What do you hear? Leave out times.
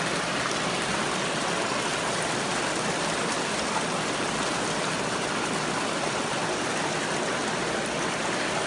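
Steady rush of running water from an aquarium system's drain plumbing and sump filter, with no breaks or changes.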